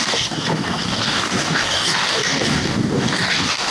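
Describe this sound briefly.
Wooden rowboat being rowed with long oars.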